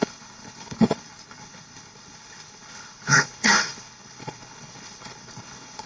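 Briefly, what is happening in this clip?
A man clearing his throat.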